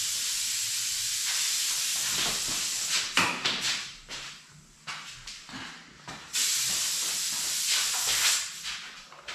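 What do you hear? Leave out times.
Bottom-feed airbrush hissing as air is blown back into its white paint bottle, bubbling the paint to mix it with its thinners.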